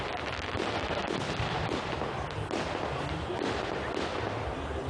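Fireworks display: aerial shells bursting overhead in a string of irregular sharp pops and bangs, with one louder bang near the end.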